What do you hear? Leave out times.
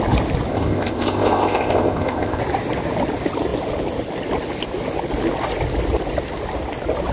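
Shallow seawater lapping and trickling over shore rocks, a low steady wash with a few faint ticks.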